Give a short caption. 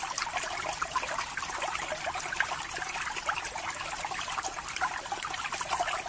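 Aquarium water trickling and bubbling steadily, with many small pops of bubbles at the surface.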